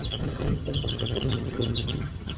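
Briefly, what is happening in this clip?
A brood of Wyandotte chicks peeping without pause, many short high cheeps overlapping, with a few soft thumps in between.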